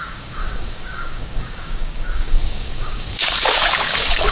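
Crows cawing faintly, over and over. About three and a half seconds in comes a short, loud rustling thrash as a catfish is shaken loose from a mesh landing net and drops into the grass.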